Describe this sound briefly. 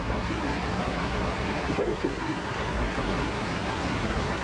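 River water pouring over a low weir, a steady rushing roar with no breaks.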